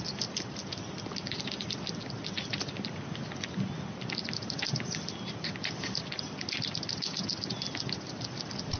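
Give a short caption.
Tabby cat lapping broth and chewing wet food from a bowl: a steady run of small, quiet wet clicks.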